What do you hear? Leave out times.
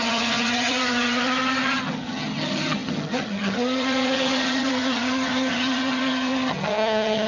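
Autocross race car engines running hard at high revs, loud and steady.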